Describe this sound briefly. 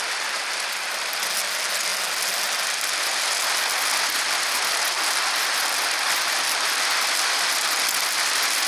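Steady hiss of a bicycle rolling along a paved path, tyre and wind noise picked up by a bike-mounted camera, with faint rattling ticks from the bike throughout.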